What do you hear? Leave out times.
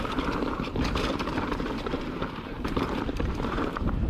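Mountain bike descending a dirt trail at speed.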